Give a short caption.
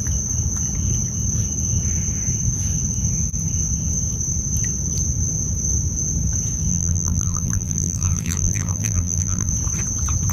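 Young raccoon eating grapes from a bowl: faint, scattered wet chewing and lapping clicks, coming in clusters, over a steady high-pitched background tone.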